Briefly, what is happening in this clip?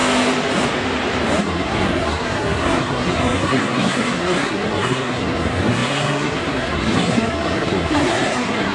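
Monster truck's supercharged V8 engine running loud and revving hard as the truck drives and tips up onto two wheels, its pitch rising and falling throughout.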